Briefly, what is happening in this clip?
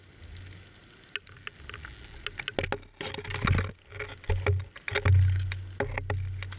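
Irregular clicks, taps and knocks with bursts of low rumbling, heard through a GoPro's waterproof housing on a swinging deep-water fishing rig: the housing and tackle knocking as the rig is jerked about.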